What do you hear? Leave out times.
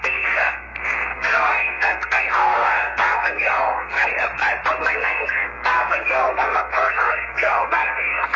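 A man's voice coming through a CB radio's speaker on lower sideband: narrow, thin-sounding speech over a steady low hum, as the other station answers after being handed the channel.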